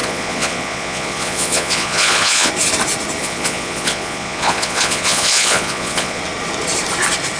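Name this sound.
zipper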